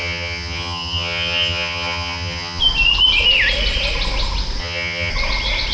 Birds singing, For wetlands, Frogs chirping